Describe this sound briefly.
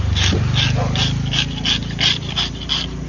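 Scales being scraped off a large fish with a hand scaler.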